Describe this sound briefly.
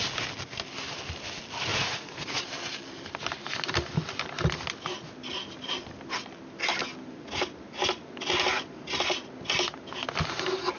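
Paint brush scrubbing weathering wash over the plastic deck of a ship model in quick, irregular scratchy strokes.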